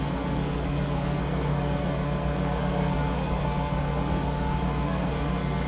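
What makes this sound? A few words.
forklift engine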